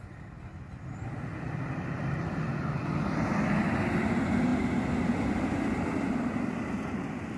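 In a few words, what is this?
fire engine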